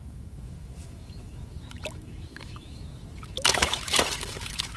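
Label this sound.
fish splashing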